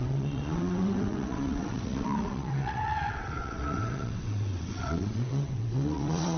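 Car engine revving up and easing off several times, climbing hard near the end, with tyres squealing as the car is thrown through the turns of a cone course.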